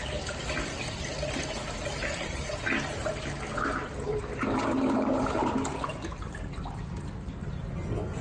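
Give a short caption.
A Briggs Altima elongated tank toilet flushing.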